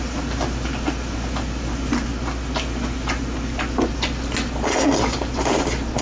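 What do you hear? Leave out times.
Close-miked chewing of a mouthful of grilled pork belly and green onion kimchi.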